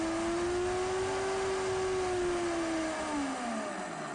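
Silver Crest commercial blender motor switched on with its locking on-switch. It spins up in a rising whine and runs loudly at speed. About three seconds in it is switched off and winds down in a falling whine.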